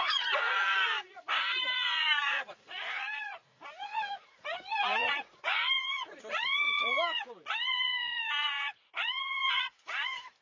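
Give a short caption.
Hunting dogs whining and yelping at a burrow holding their quarry: a string of short, high-pitched cries, each rising and falling, one after another.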